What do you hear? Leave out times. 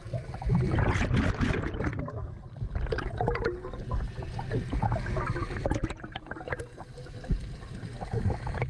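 Scuba diver breathing through a regulator underwater, heard inside the camera housing.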